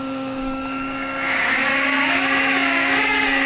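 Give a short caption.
Steady mechanical whine from the rollback tow truck's running hydraulic drive.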